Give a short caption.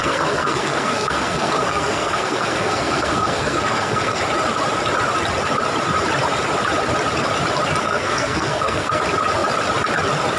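River water rushing steadily over rocks in shallow rapids, with a steady high-pitched drone above it and a few small ticks.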